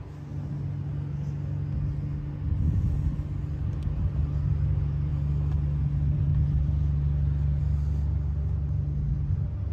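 A steady low mechanical hum, louder from about three seconds in.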